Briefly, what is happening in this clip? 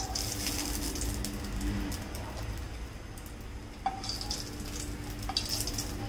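Hot oil sizzling lightly in a frying pan, with three sharp clinks of a metal spatula and spoon against the steel pans, over a steady low hum.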